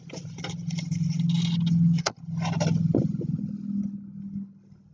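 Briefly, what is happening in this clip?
Rustling and rubbing of a paperback phrasebook being handled and moved close to the microphone, with a low steady hum underneath.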